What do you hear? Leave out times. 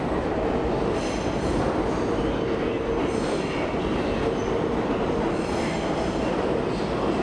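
New York City subway train running through the station, with a steady rumble of wheels on rail and its steel wheels squealing on the track.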